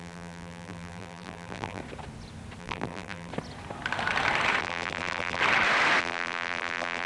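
A tennis ball struck several times in a rally, sharp pops at uneven intervals. From about three and a half seconds in, crowd applause swells and stays loud.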